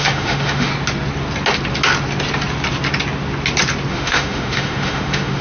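Hot Wheels blister pack being torn open by hand: the clear plastic bubble crackles and clicks irregularly as it is peeled off the cardboard card, with sharper snaps about one and a half seconds in and again about four seconds in.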